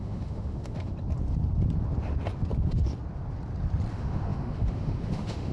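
Scattered light clicks and knocks of plastic tubing and a glass jar being handled and hung at a tree tap, over a low steady rumble.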